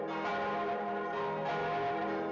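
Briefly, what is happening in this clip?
Church bells cast by the Causard foundry of Colmar, tuned to F, A-flat, B-flat and C, swinging and ringing together heard close up inside the belfry. They make a loud, continuous peal of overlapping strikes that never pauses.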